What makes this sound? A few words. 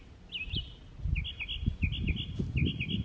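songbird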